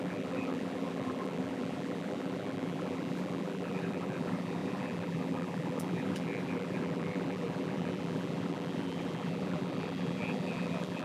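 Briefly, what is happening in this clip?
Steady drone of a small airplane's cockpit in flight: engine and airflow noise, unchanging throughout.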